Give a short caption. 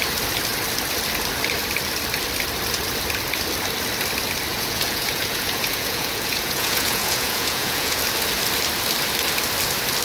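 Heavy rain pouring steadily onto paving stones, with scattered sharper ticks of nearer drops striking hard surfaces.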